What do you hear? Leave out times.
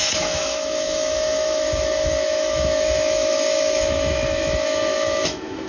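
Handheld plasma cutter, set at 50 amps and 57 psi, cutting through a steel concrete-saw blade. After a low rumble.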